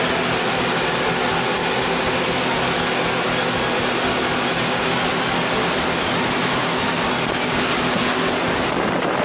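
Passenger speedboat under way: its engines run steadily under the rush of water and wind past the boat. The rushing noise swells louder about a second before the end.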